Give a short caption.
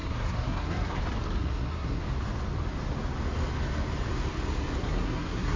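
A bus's 2009 Hyundai diesel engine running on the road, heard from inside the cabin: a steady low engine rumble with tyre and road noise.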